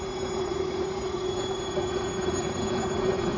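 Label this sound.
shop vacuum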